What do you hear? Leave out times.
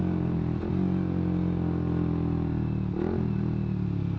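Suzuki GSX-R150's single-cylinder engine running through an aftermarket WRX GP5K1 full-system exhaust, heard from the saddle while riding. The exhaust note climbs in pitch as the throttle opens and drops sharply, again and again, as the bike accelerates and shifts through traffic.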